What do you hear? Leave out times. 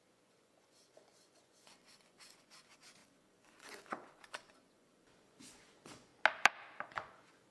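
Knife cutting through a soft sponge cake on a bamboo cutting board: scattered soft knocks and scrapes of the blade meeting the board.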